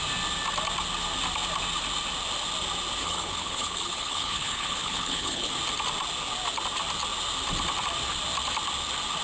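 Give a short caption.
Railway carriage rolling slowly along the track.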